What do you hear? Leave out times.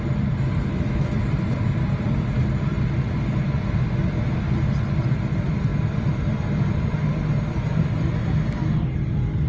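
Cabin noise of a Boeing 777-300ER descending on approach, at a window seat over the wing: a steady low rumble of airflow and GE90-115B engines with faint steady whining tones.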